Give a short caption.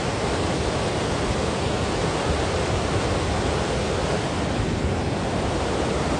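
Whitewater cascade of Nymph Falls rushing over rock ledges: a steady, unbroken roar of falling water.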